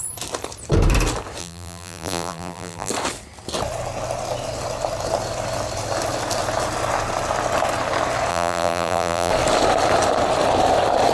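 A vehicle's rear door shut with one heavy thump, followed by a few lighter clicks and knocks. Then a small 4x4's engine running and its tyres crunching over gravel as it drives past, growing louder toward the end.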